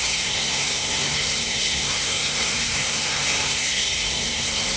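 Compressed air hissing steadily while a wide 180-section motorcycle tyre is being inflated on a tyre changer. The air is escaping past the bead because the tubeless tyre will not seat on the rim and no pressure builds.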